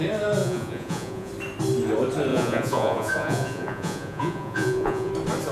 berlin, ohlauer straße: - the city, the country & me: barman, guests
barman and guests talking over over passers-by who want to use the toilet of the pub
the city, the country & me: may 1, 2012
Berlin, Germany, 1 May 2012